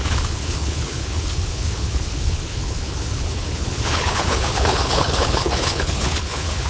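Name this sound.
noise effect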